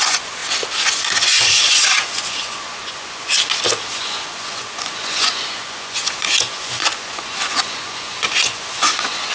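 A Memento Mori deck of playing cards being handled: cards rubbing and sliding against each other, with scattered light clicks as cards are pulled out and set down.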